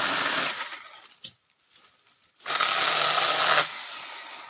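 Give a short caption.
Cordless battery-powered mini chainsaw cutting through a thin tree trunk and branch. It runs in bursts: a short one.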